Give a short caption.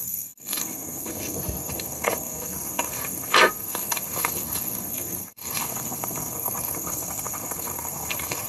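A steady, high-pitched chorus of night insects, with scattered knocks and clinks as a metal cooking pot, its lid and a wooden spoon are handled over a wood fire. One sharp clank.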